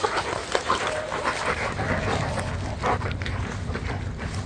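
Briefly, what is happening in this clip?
Two puppies play-fighting in tall grass: irregular rustling and scuffling of grass and bodies, with small dog vocal sounds mixed in.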